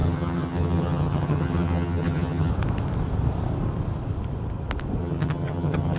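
Road vehicle on the move: a steady low rumble of engine and road noise with wind buffeting the microphone, and a scatter of sharp clicks, most of them in the second half.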